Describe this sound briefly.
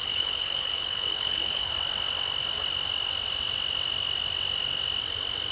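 A dense chorus of crickets and other insects trilling without a break: one steady high-pitched tone with higher shimmering layers above it, over a low rumble of wind on the microphone.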